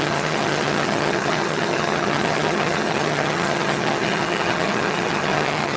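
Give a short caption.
Claas Lexion 8800 combine harvester running while harvesting wheat: a steady engine drone under dense machinery noise from the header and threshing.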